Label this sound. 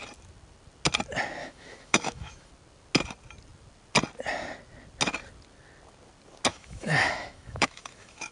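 pickaxe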